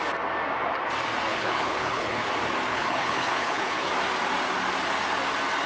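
A Liftall boat lift's engine running steadily as the forklift carries a boat on its forks, a loud, even mechanical noise.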